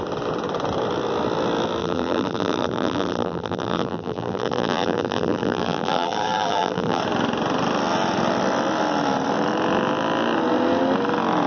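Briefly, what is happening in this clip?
Motorcycle engines running as a group of dirt bikes and a small Yamaha street bike ride along together, the engine pitch rising and falling with the throttle.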